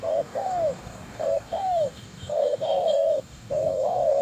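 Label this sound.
dove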